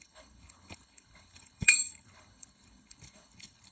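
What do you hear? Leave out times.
Caseback of a Westclox Pocket Ben pocket watch being pried with a knife blade.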